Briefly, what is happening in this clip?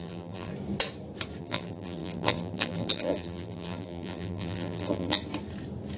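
Metal spoon stirring minced cuttlefish paste in a porcelain bowl, clinking against the bowl's side again and again at an uneven pace. A steady low hum runs underneath.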